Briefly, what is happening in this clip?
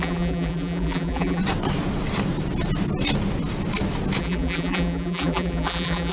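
Scissors snipping around a paper magazine cutout: faint, irregular small snips, a few at a time.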